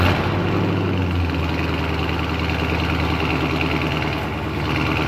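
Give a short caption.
A 2021 Dodge Charger Scat Pack's 6.4-litre 392 Hemi V8 is remote-started through its rear exhausts.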